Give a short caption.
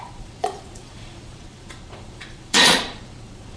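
Stainless steel stockpot and glass jars being handled on a counter.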